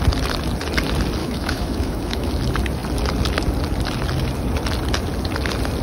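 Ice-storm sleet falling and ticking on dry brush, branches and crusted snow: a dense, even crackle of many tiny impacts.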